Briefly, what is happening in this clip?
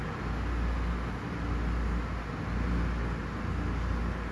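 Automatic tunnel car wash running: a steady rushing of spraying water and machinery over a deep, uneven rumble.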